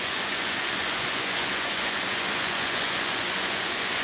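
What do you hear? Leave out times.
Drive-through truck wash spraying high-pressure fresh water over a heavy truck and its chassis: a steady low hum.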